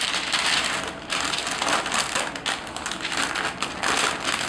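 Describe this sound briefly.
Paper rustling and crinkling as a box is folded and wrapped by hand in a large sheet of wrapping paper, with many short crackles as the paper is creased.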